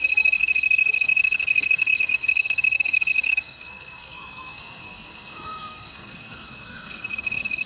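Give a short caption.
Tropical forest insect chorus: several steady high-pitched insect calls.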